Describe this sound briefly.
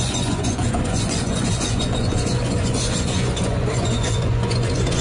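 Kobelco SK200 crawler excavator's diesel engine running steadily as the machine travels on its steel tracks, with the clank and clatter of the track chains.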